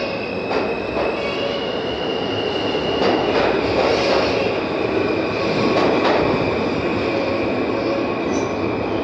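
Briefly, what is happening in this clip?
New York City subway train pulling out of the station, wheels squealing in a steady high tone over the rumble of the cars, with scattered clicks as the wheels pass over the rail joints.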